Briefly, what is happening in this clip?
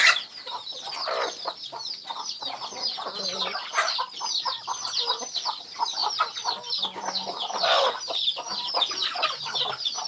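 A flock of chickens clucking and cheeping as they feed, with rapid high peeps running on without a break.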